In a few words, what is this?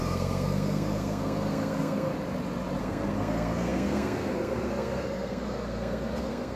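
backhoe loader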